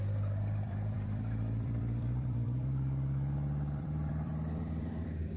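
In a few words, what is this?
jeep engine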